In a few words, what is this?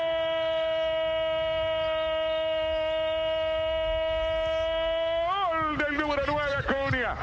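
commentator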